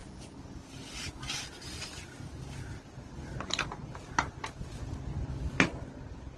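Pomeranian puppy chewing celery leaves from a potted plant: scattered short, sharp crunches, several between about four and six seconds in, over a steady low rumble.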